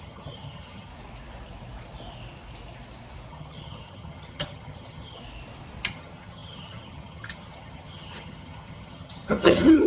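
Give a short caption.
A few light clicks as doorbell mounting parts are handled against the door frame.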